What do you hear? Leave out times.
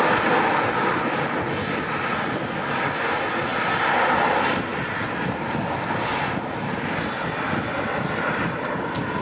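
Airbus A321-231's IAE V2500 turbofan engines whining steadily at low power.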